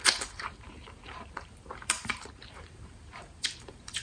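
A person eating spicy instant noodles close to the microphone: noodles drawn into the mouth, then chewing, with a few short, sharp mouth smacks, the loudest just after the start.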